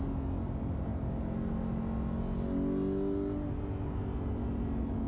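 Porsche 911 GT3's naturally aspirated flat-six engine heard from inside the cabin on track. The engine note sags slightly, jumps up in pitch about two and a half seconds in, then holds steady.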